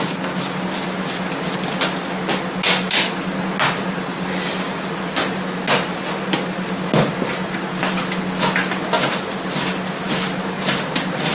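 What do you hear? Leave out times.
Clay being spiral-wedged by hand on a wooden wedging table: a run of soft, repeated pushes and rolls.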